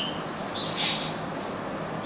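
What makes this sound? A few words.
lory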